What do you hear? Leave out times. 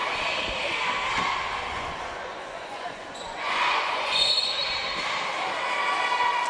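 Basketball game sounds in a gym: a basketball bouncing on the hardwood court amid the mixed voices of players, benches and spectators.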